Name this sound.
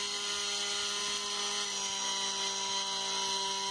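CNC router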